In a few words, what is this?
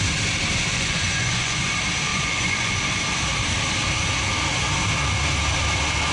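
band saw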